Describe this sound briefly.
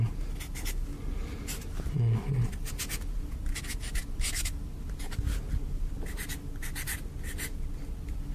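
Pen writing.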